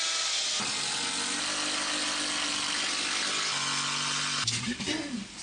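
Cordless drill running steadily as it works into wooden wall cladding, its motor pitch shifting twice. It stops just before the end, and quieter irregular sounds follow.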